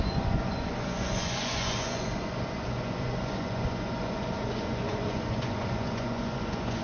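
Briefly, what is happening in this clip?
Double-deck electric passenger train braking to a stop at the platform. A falling whine and wheel squeal come from the slowing train.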